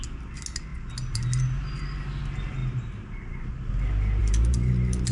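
Small metallic clicks and scrapes of needle-nose pliers gripping and working the crimped metal terminal on a small-engine spark plug wire, trying to uncrimp it. A low steady hum comes in about three and a half seconds in, and the clicks grow thicker near the end.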